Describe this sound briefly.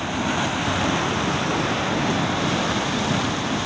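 Ocean surf breaking and washing over a low rocky shore ledge: a steady rush of whitewater that swells and eases as each wave comes in.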